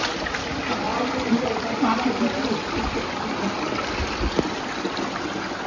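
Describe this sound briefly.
Shallow rocky stream trickling over stones: a steady hiss and babble of running water.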